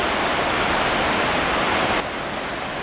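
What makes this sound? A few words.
ambient noise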